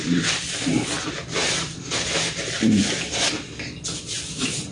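Close eating noises: chewing and heavy breathing through the nose, with a paper napkin rustling against hands. A short low thud or grunt stands out about three seconds in.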